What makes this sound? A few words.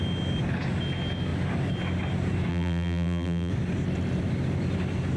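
truck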